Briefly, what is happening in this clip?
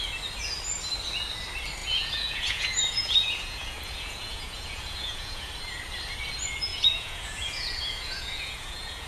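Small birds chirping and twittering, many short calls overlapping without a break.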